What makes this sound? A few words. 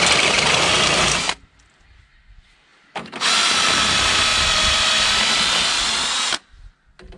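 cordless drill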